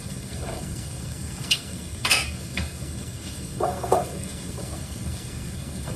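Chopped zucchini being tipped from a glass jar into a frying pan of sautéing onions. A few sharp clicks and taps come about one and a half seconds in, and a short clatter of pieces landing in the pan comes about three and a half seconds in, over a steady low hum.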